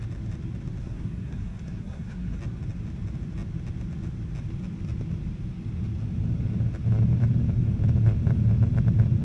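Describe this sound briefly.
Jet airliner cabin noise in flight.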